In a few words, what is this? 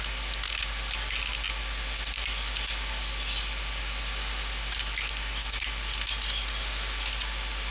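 computer mouse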